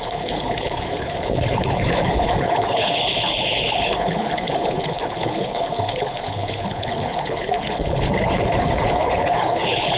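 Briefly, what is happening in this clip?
Scuba diver breathing through a regulator underwater.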